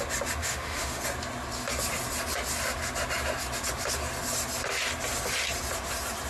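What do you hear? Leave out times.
A cloth rubbing oil into a bare wooden frame, a continuous scrubbing swish with a few light knocks as the wood is handled.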